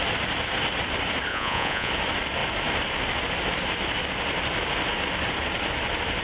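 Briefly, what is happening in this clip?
Fire engines running at a fire scene: a loud, steady rushing drone.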